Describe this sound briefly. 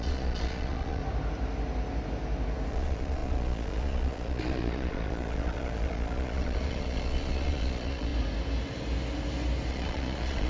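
Steady construction-site machinery hum over a low rumble.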